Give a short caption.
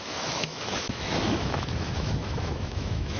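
Wind buffeting the microphone, a rough rushing noise with a low rumble that rises and falls in gusts.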